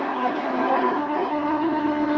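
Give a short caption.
Union Pacific 844 steam locomotive's whistle blowing a long, loud chord.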